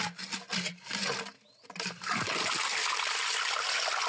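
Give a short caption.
Water gushing from the outlet hole of a stone irrigation reservoir as it is unplugged with a stick and the reservoir starts draining.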